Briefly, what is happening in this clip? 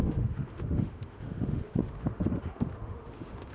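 Hoofbeats of a trotting horse on a sand arena surface.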